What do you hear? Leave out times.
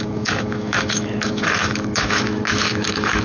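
Metal spoon stirring and scooping crunchy cereal pieces in a ceramic bowl.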